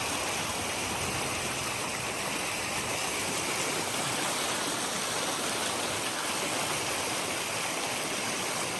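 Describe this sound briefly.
Fast, shallow creek rushing over rocks in a riffle, a steady, even rush of water.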